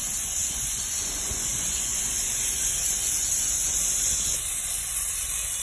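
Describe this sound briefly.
Soda-blasting gun spraying compressed air and soda media against brickwork: a loud, steady hiss.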